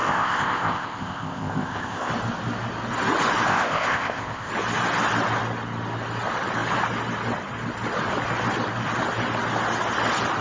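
Sea water rushing and splashing past a moving yacht's hull, swelling in surges every few seconds, over a steady low hum.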